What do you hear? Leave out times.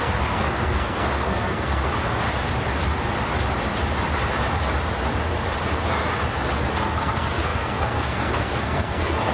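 Freight cars (covered hoppers and boxcars) of a mixed freight train rolling past at steady speed: the steady, unbroken noise of steel wheels running on the rails.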